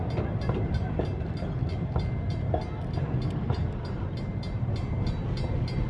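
Railroad grade-crossing bell ringing rapidly, about four strokes a second, over the low rumble of the narrow-gauge zoo train's cars rolling past and away; both die away near the end.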